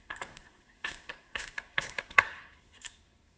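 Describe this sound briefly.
Several light clicks and knocks of hand-tool work.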